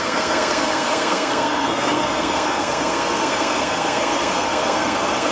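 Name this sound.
hiss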